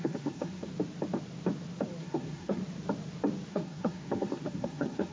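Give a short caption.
Clogs striking a wooden board in solo clog-dance barge steps.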